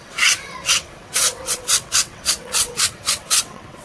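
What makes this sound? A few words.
spray can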